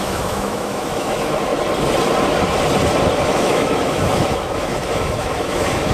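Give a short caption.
Man-made geyser erupting: a steady rush of water jetting up and falling back as spray.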